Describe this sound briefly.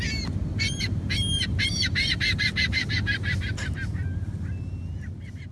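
Birds giving a series of honking calls over a steady low rumble.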